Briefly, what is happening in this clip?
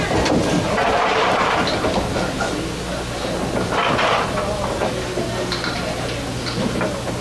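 Candlepin bowling alley ambience: indistinct chatter from the spectators.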